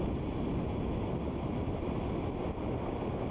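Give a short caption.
Car at speed on a racetrack, heard from inside the cabin: a loud, steady rush of engine, tyre and wind noise.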